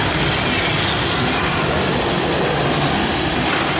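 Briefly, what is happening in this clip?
Steady, dense rumbling noise from a horror-film soundtrack.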